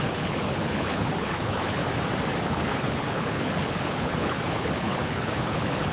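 Steady, loud rush of fast-flowing creek water close to the microphone, an even hiss with no breaks.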